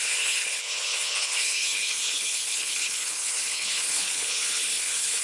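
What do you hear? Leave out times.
Angle grinder with a thin metal cutting disc grinding off a broken weld remnant on the steel jack, a steady harsh grinding with the motor's pitch dipping and recovering as the disc is pressed into the work.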